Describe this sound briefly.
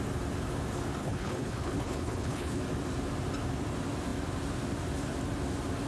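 A ferry's engines droning steadily: a constant low rumble with a steady hum on top.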